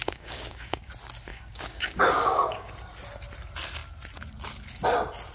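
A dog barking on guard, two barks: a longer one about one and a half seconds in and a shorter one near the end. Soft footsteps through dry leaves and grass sound between them.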